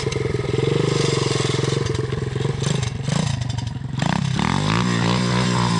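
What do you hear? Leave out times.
Off-road engines of a quad bike and a 125 cc pit bike on the move, the nearer quad engine loudest.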